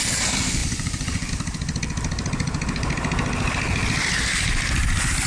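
Longtail boat engine running steadily with a rapid, even low putter, slowly growing louder.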